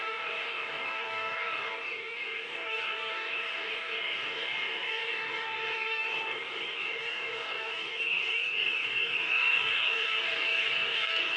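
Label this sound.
train horn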